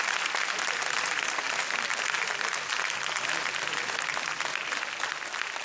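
An audience applauding: many hands clapping together, easing off slightly toward the end.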